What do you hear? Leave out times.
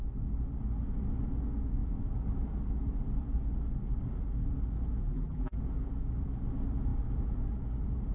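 Car cruising at steady highway speed: a constant low rumble of tyre, road and wind noise.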